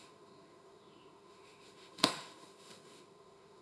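A chef's knife slicing through an orange, its blade knocking the work surface once sharply a little over two seconds in, with a few faint ticks after it.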